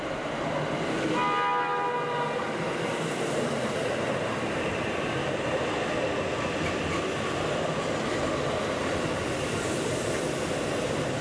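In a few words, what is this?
train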